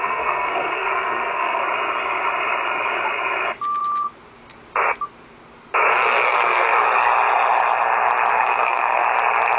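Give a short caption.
Elecraft KX2 HF transceiver's speaker giving steady receiver static and hiss, narrowed by the sideband filter, as it is tuned across the 40-metre phone band, with few readable signals.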